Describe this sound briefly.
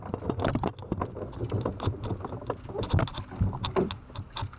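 A fishing kayak and its load of gear rattling and knocking as it is wheeled on a cart over pavement, with a low rolling rumble.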